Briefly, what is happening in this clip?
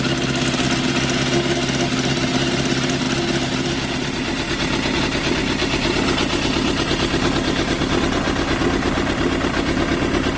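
Sport motorcycle engine running at steady revs.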